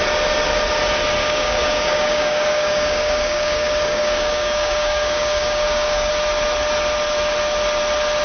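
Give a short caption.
Parlux 3500 hair dryer running steadily: a constant rush of air with a steady motor whine.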